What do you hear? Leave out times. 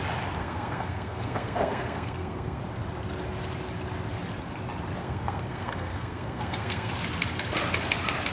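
Steady rush of choppy water at a sluice grating.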